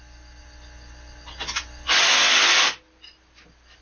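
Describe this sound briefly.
Cordless power driver run in short bursts to drive a bolt on a tractor's three-point hitch.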